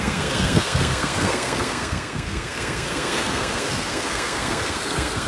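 Small Great Lakes waves washing onto a pebbly sand shore in a steady, even wash, with wind rumbling on the microphone.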